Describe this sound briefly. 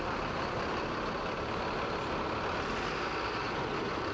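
Diesel engine of a Mercedes-Benz coach running steadily as the bus pulls slowly past close by.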